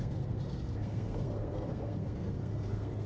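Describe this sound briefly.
Mitsubishi Pajero Sport driving, heard from inside the cabin: a steady low engine hum with road noise from the tyres on paving.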